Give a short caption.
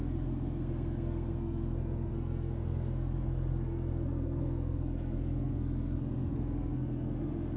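Mercedes-AMG C43's twin-turbo V6 idling steadily through its performance exhaust.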